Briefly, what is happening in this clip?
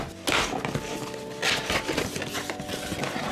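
A cardboard camera box being handled and opened: a few sharp taps and knocks as the box is gripped and its top flap is pulled open, with light rustling in between.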